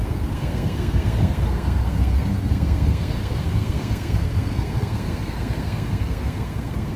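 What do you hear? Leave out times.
Street traffic with a city bus's engine running close by: a steady low rumble.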